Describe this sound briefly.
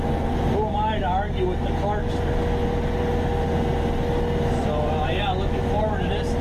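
Tractor engine running steadily, heard from inside the enclosed cab.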